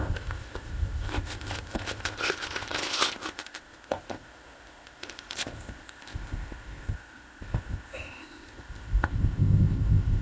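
Close handling noise as a cardboard box and plastic bag of hotcake mix are moved right by the microphone: rustling with low thuds and rumbling, a few sharp knocks in the middle, then more rumbling near the end.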